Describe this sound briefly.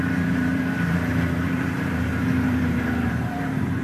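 Engine of an open safari game-drive vehicle running as it drives up a dirt track.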